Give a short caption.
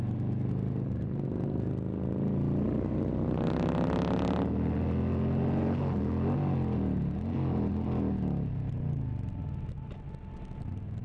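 Harley-Davidson touring motorcycle's V-twin engine running under way from the rider's seat.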